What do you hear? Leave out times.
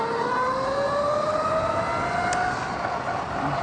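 Electric dirt bike's motor whining as it accelerates.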